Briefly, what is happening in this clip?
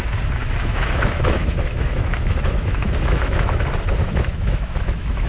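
Wind buffeting the camera microphone on a fast mountain-bike descent, a heavy steady rumble. Under it, knobby tyres roll over packed dirt and the bike rattles and knocks over bumps.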